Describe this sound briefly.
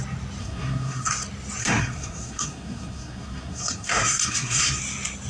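Cut sheets of stiff paper being handled and pressed together, with a few short rustles and light taps spaced through it, over a faint low hum.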